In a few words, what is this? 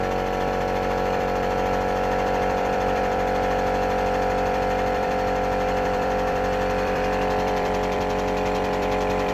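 hydraulic pump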